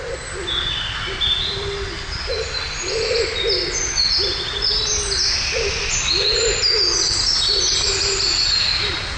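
Birdsong fading in: many short high chirping calls over a lower call repeated roughly once a second.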